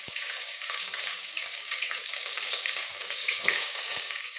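Sliced onions frying in hot oil in a stainless steel pot, a tempering of cumin, dry red chillies, garlic and curry leaves: a steady crackling sizzle, with a few sharp clicks.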